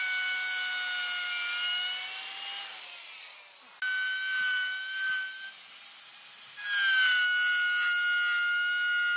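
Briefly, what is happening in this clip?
Handheld electric power tool running on wood: a steady high motor whine over hiss, its pitch sagging a little at times as it takes load.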